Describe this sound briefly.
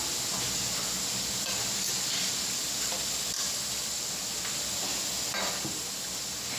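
Chicken pieces simmering and sizzling in their juices in an aluminium wok. A metal spoon stirs them, giving several sharp knocks and scrapes against the pan.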